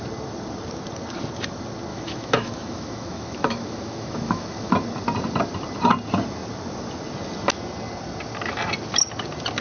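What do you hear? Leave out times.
Scattered clinks and knocks as a car's front wheel is refitted to the hub and its plastic wheel cover fitted back on, over a steady outdoor hum.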